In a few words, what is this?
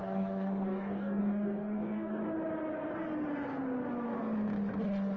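race car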